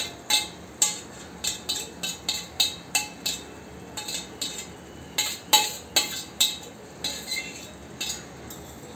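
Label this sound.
spoon and pan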